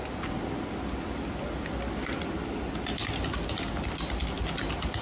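Typing on a computer keyboard: a few key clicks about two seconds in, then a quick, irregular run of keystrokes lasting about two seconds.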